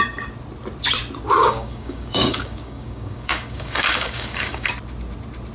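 Drinking from a stainless steel water bottle: a few swallows among knocks and clinks of the metal bottle and its screw cap. The loudest is a sharp knock about two seconds in.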